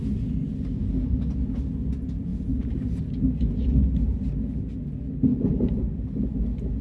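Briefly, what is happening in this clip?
KTX high-speed train running on the rails, a steady low rumble heard from inside the passenger cabin, with occasional faint clicks and knocks.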